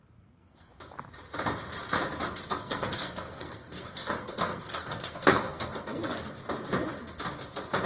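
Janssen racing pigeons cooing in a wire cage, amid many short clicks and rustles; it all starts about a second in.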